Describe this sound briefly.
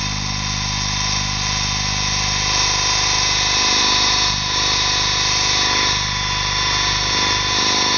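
Mikado Logo 800 Xtreme electric RC helicopter in flight, heard from a camera on its tail boom: a steady, loud whine of many tones from the motor, drive gears and spinning rotor. The pitch shifts briefly a few times as the load changes.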